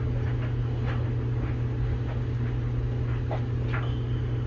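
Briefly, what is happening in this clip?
Steady low hum, with a few faint ticks and clicks scattered through it.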